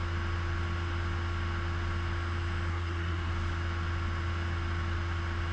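Steady low electrical hum with a fainter higher tone and hiss, unchanging throughout: the background noise of the recording's audio line.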